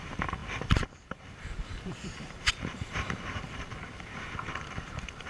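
Handling noise from a handheld camera: rustling and scraping as it is moved against clothing, with two sharp knocks, the louder about a second in and another a little under three seconds in.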